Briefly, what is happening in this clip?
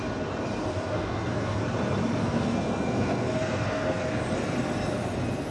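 Tram running along street track toward and past the listener, with a rumble and steady high-pitched wheel squeals and whines.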